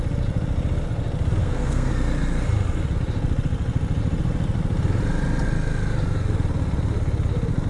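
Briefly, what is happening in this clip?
KTM Duke 250's single-cylinder engine running as the motorcycle rides along, under a steady low rumble.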